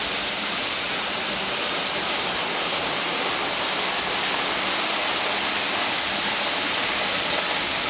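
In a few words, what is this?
model train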